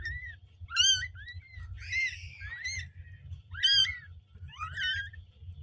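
Newborn kitten mewing just after birth: a string of short, high-pitched cries, several of them loud.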